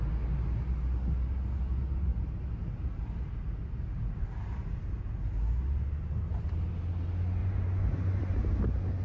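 A car driving at speed on an expressway, heard from inside: a steady low engine drone with road and wind noise. The drone starts abruptly just after the beginning, and its pitch rises slightly about two-thirds of the way through.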